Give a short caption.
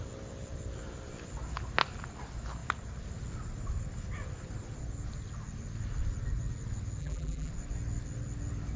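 Insects trilling steadily in a high, finely pulsing buzz over a low rumble.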